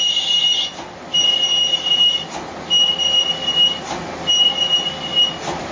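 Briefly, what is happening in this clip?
CNC lathe cutting a brass workpiece.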